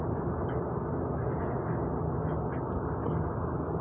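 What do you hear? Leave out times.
Steady low background noise with a faint hum and no distinct events.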